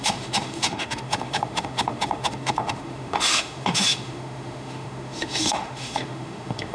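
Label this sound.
kitchen knife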